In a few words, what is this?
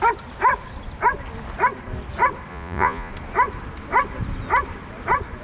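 dog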